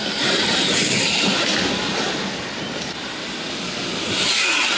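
2022 Sur-Ron Light Bee X electric dirt bike ridden past on a dirt track: its electric drive whine and tyre noise swell about a second in, fade, then rise again near the end, with one sharp click about one and a half seconds in.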